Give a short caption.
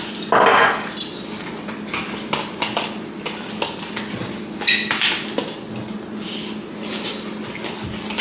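Knives and forks clinking and scraping on dinner plates as two people cut their food.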